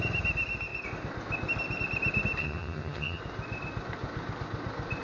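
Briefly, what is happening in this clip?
Motorcycle engine running at low speed.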